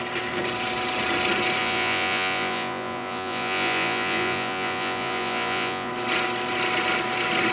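Metal lathe running while a newly replaced parting tool cuts into an O1 tool steel bar. A steady drone and whine from the lathe, with the hiss of the cut, which drops out briefly twice.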